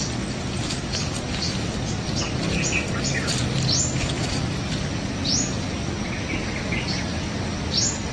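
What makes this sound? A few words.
bird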